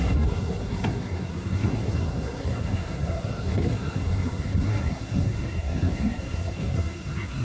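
Street traffic: a passing vehicle fades away in the first half-second, leaving a low rumble of traffic with a few soft knocks.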